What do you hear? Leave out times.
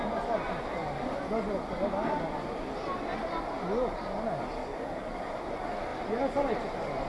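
Indistinct chatter of people talking around market fruit stalls, a steady hubbub of voices with no single sound standing out.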